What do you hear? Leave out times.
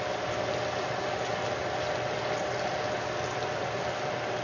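Breaded zucchini slices shallow-frying in hot oil in a skillet: a steady bubbling sizzle that holds even throughout.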